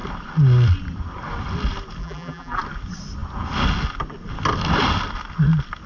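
Canoe paddle strokes in lake water, with swishing and dripping from the blade. There is a loud low knock about half a second in and a smaller one near the end.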